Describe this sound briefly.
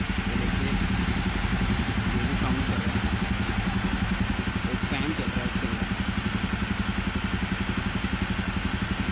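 Jawa 42 Bobber's single-cylinder engine running steadily at idle, heard close up, with an even rapid pulse.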